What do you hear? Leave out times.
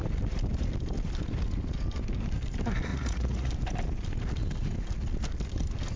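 Mountain bike ridden fast down a dirt trail: a steady, loud rumble of wind buffeting the microphone and tyres on dirt, broken by short rattling knocks as the bike goes over bumps and roots.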